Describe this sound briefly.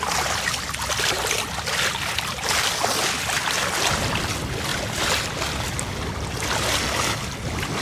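Water rushing and splashing along the hull of a sailing yacht under way.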